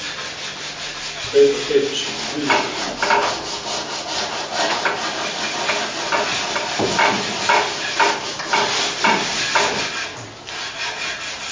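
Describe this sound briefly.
Wood being sanded by hand: a run of short, uneven rubbing strokes of abrasive on wood.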